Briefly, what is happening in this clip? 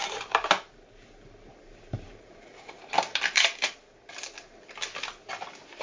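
Plastic wrapping crinkling and rustling, with light clicks and clatters of a clear hard-plastic makeup organizer, as the organizer is unwrapped.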